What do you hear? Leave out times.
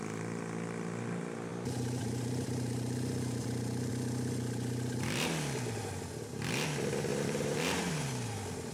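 1970 Honda CD175 parallel-twin engine through new dual megaphone mufflers, ridden on the road.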